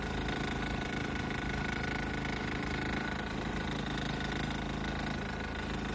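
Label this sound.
tractor engine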